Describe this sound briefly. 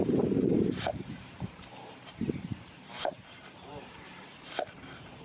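A cleaver slicing an onion on a wooden chopping board.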